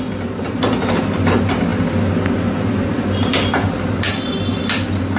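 Cast-iron kadai set down on a gas stove's grate with a few light knocks, then a hand-held spark gas lighter clicking about six times, a little more than once a second, to light the burner.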